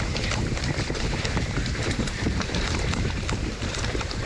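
Mountain bike riding down a dirt singletrack: wind buffeting the microphone and tyres rumbling over the dirt, with many small clicks and rattles from the bike over the bumps.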